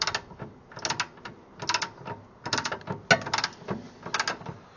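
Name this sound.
ratchet wrench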